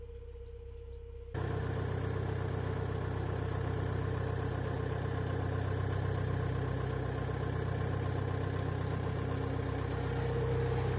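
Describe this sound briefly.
A narrowboat's engine chugging steadily as the boat cruises.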